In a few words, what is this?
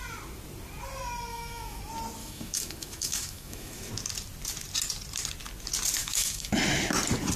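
plastic parts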